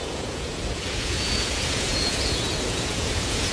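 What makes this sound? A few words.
outdoor ambience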